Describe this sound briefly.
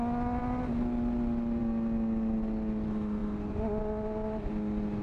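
Honda CBR600RR's inline-four engine through a Hotbodies Stinger slip-on exhaust under riding.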